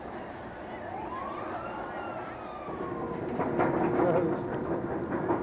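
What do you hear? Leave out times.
Steel roller coaster train climbing its chain lift hill: a steady mechanical rumble with scattered clicks.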